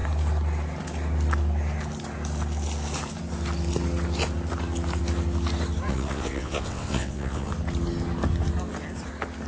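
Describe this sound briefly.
Footsteps of a walker on a dry dirt trail at a steady pace, short scuffing strikes one after another, over a low rumble throughout.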